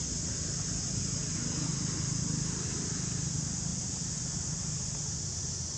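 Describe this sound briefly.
Steady, high-pitched insect chorus that holds unchanged throughout, with a faint low rumble underneath.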